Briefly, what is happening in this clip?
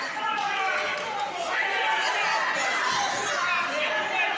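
Several voices shouting and calling out at once in a large echoing sports hall, as coaches and spectators do beside a wrestling mat.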